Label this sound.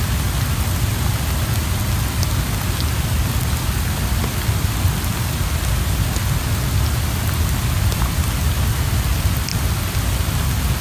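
rain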